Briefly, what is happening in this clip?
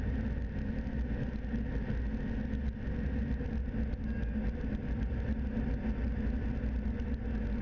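Steady drone of a John Deere S680 combine's 13.5-litre six-cylinder diesel and threshing machinery while harvesting corn, heard from inside the closed cab. Several steady tones sit over a heavy low rumble.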